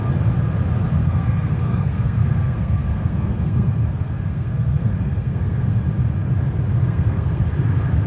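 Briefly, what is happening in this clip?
Airbus A320-232's IAE V2500 turbofan engines running at high power in a stationary ground engine run: a steady, loud rumble with a faint whine above it.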